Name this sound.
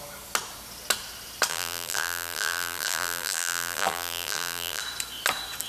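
axe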